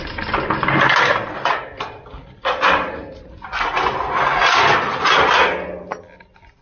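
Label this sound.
gate chain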